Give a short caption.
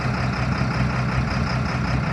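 1992 GMC Topkick grain truck's engine idling steadily while the hydraulic hoist lets the raised grain box down.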